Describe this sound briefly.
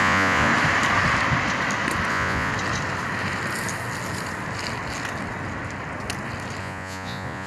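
Small child's bicycle rolling along a concrete sidewalk: a steady hiss of tyres on concrete that slowly fades as the bike pulls away, with a few light clicks.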